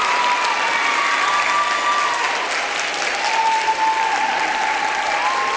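Audience applauding, with a thin high tone held over the clapping that shifts in pitch every second or two.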